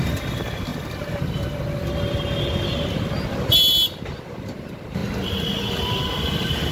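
Steady rumble of vehicle traffic, with a short sharp burst about three and a half seconds in followed by about a second that is quieter.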